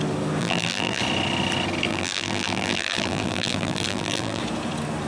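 Clicks and scrapes of a steel tape measure being pulled out and set against a mini bike tire, with two sharp knocks about two and three seconds in, over a steady low hum.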